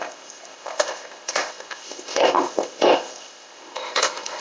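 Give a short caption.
Hand tools clinking and clattering as they are rummaged through in a tool bag: an irregular string of sharp metallic clicks and knocks.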